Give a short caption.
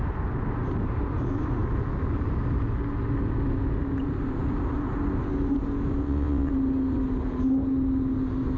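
Steady rush of wind over the camera microphone of a moving rider, with road traffic around.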